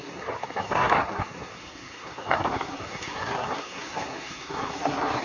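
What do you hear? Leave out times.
Freight train of tank wagons passing close by: steel wheels rumbling and clattering on the rails.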